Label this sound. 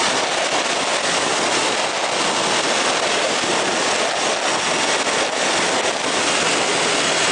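motorcycle engine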